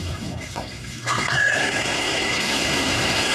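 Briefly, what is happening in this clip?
Electric hand mixer beating butter and powdered sugar in a bowl.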